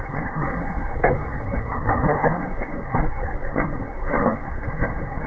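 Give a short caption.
Wood fire in a fireplace crackling.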